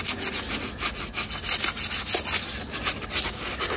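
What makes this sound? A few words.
scrubbing brush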